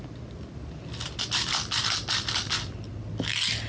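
A rapid run of about a dozen small, sharp plastic clicks from a toy speed loader being worked by hand. Near the end comes a short, loud rushing burst of noise.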